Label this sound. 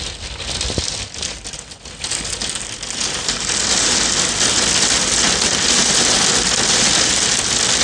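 rain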